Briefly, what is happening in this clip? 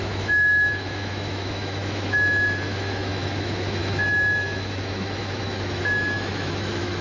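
Dockside crane's machinery running with a steady low hum.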